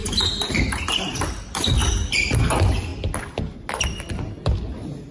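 Table tennis rally: the celluloid ball clicking off the bats and the table in quick, uneven knocks, with heavy thumps about one and a half to two and a half seconds in as the point ends.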